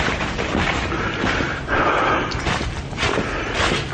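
Footsteps on a floor strewn with dry leaves and debris, about six steps at a walking pace, the loudest just under a second in.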